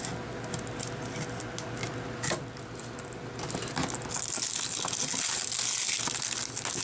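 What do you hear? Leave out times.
Plastic shrink wrap being picked at and torn off a Blu-ray case. A few small clicks and scratches come first.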